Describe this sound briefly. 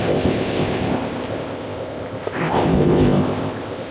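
Underwater scuba breathing heard through a camera housing.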